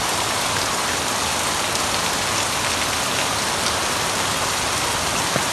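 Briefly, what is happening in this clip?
Heavy rain pouring steadily, a dense, even hiss of drops.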